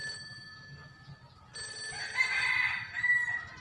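Phone ringtone ringing: one ring stops just after the start, and a second ring sounds from about two seconds in until just past three seconds.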